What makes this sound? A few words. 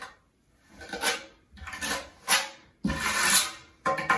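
trowel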